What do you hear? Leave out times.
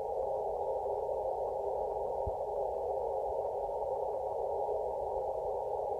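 Receiver audio from a Kenwood TS-850SAT on the 160-metre band, heard through a narrow CW filter.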